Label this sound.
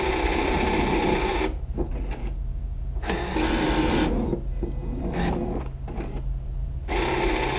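bill validator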